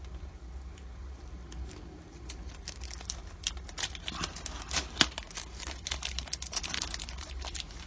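Small clear plastic bag crinkling and crackling as fingers handle it. The crackles come in a quick, uneven run from about two seconds in.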